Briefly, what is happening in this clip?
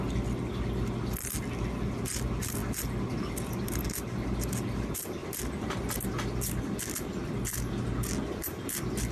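Jefferson nickels clicking and clinking against one another as fingers slide them one by one off a row of coins onto a mat, in irregular sharp clicks over a faint low hum.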